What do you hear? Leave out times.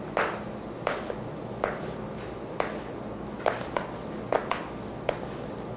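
Thin metal blade clicking and scraping against the metal bottom plate of a two-piece tube pan as it is worked between the chiffon cake and the plate to loosen the cake.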